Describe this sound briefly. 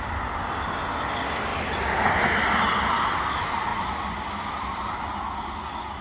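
Ffestiniog Railway narrow-gauge steam locomotive pulling its train away into the distance.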